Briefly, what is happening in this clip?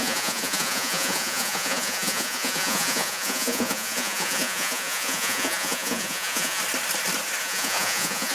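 Older MultiScreener 07 soil screener separating stones from soil: gravel and stones rattle and clatter on its metal screen, a dense continuous rattle.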